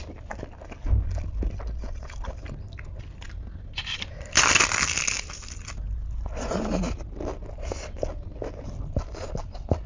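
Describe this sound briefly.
Close-miked eating: a person chewing and crunching mouthfuls of rice, noodles and sauce-covered vegetables eaten by hand, in irregular bites and chews.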